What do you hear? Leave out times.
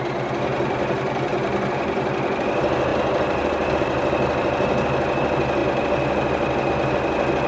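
Bernina 1230 sewing machine running steadily as it sews decorative stitches.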